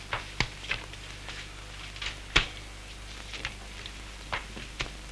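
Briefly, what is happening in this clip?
Pages of a large ledger and loose papers being flipped and leafed through on a wooden desk.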